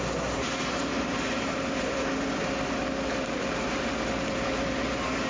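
Diesel engine of a Sumitomo SH210 long-reach excavator running steadily with a held hydraulic whine. The sound changes abruptly about half a second in and again near the end.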